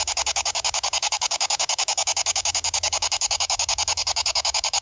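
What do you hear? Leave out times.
Handheld spirit box (radio-sweep ghost box) scanning through radio frequencies: a steady hiss of radio static chopped into rapid, even pulses.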